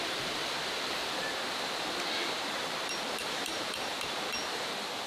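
Hammer driving tent stakes: a run of sharp, ringing metallic blows that starts a little past halfway, about three a second, over a steady rushing noise.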